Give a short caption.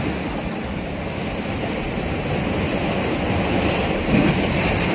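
Sea waves washing against a rocky shore, with wind buffeting the microphone.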